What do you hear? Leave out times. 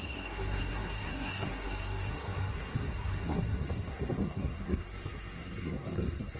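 Two DB class 218 diesel-hydraulic locomotives passing at the head of a long car-carrier train.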